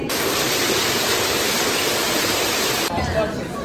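A loud, steady rushing hiss that starts abruptly just after the start and cuts off abruptly about three seconds in.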